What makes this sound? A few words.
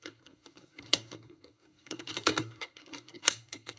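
Lego bricks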